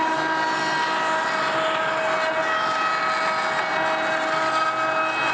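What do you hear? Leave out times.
CNC router spindle running and milling through plywood: a steady whine of several held tones over the hiss of the bit cutting wood.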